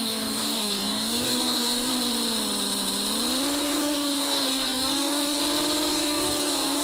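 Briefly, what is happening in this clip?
FPV drone's electric motors and propellers, heard from its onboard camera.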